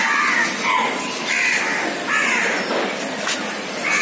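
Crows cawing, about five calls spaced roughly a second apart, with one sharp click about three and a half seconds in.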